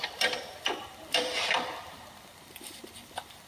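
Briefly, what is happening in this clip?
Snap-on 3/8-drive flex-head ratchet clicking in short bursts as it loosens a starter mounting bolt, with tool clinks and handling knocks between the bursts.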